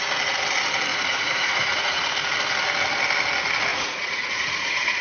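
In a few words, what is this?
toy drill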